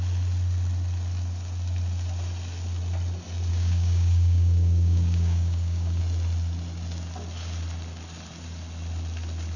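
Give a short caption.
Salmon steaks sizzling on a gas grill, with a few sharp clicks as metal tongs turn and lift the pieces.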